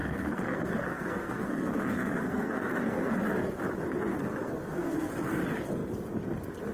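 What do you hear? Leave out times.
Rolling noise of an electric unicycle's tyre on a gravel trail.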